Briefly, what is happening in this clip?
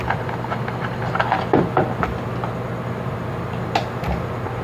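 Scattered light clicks and taps of small parts being handled as a fan's speed-control dimmer and its retaining nut are taken off, over a faint steady low hum.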